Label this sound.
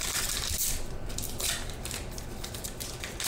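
card pack wrapper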